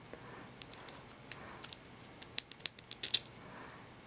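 Handling noise from a small camcorder circuit board turned in the fingers: a run of small, sharp clicks and scratches of fingertips and nails on the board and its parts. The clicks start about a second in and come thickest in a quick cluster near three seconds.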